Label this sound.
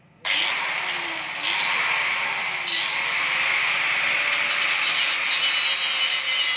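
angle grinder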